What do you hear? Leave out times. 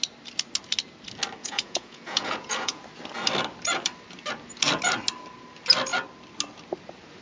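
Ratchet tie-down strap being worked tight on a boat trailer.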